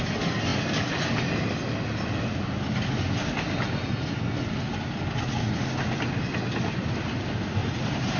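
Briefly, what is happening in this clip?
CSX double-stack intermodal freight train's well cars rolling past: a steady rumble of steel wheels on rail with clickety-clack over the joints and a few sharper clanks.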